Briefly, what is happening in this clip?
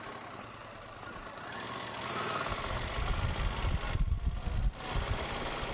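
Motorcycle engine running as the bike rides along, heard through a clip-on external microphone.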